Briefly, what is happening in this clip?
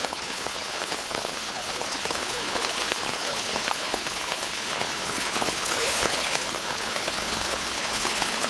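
Heavy rain falling on pavement and road, a steady dense hiss.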